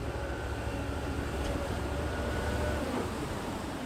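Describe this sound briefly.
Heavy diesel engine of an amphibious military bridging vehicle running loud and steady under load as it drives through the water and up out of the river, with water churning around the hull.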